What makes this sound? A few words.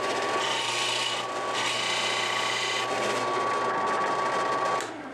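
drill press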